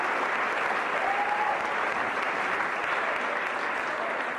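Audience and performers applauding: dense, steady clapping that eases a little near the end.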